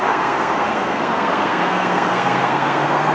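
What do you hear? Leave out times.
Boeing 787-9 jet engines on final approach and landing: a loud, steady roar of jet noise.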